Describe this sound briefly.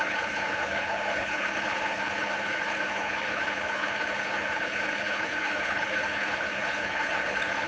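Commercial countertop blenders running steadily, blending a green drink in their jugs.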